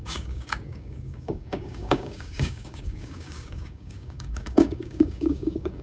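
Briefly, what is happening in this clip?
Wooden puzzle box being worked open by hand.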